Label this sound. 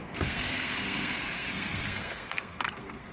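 electric screwdriver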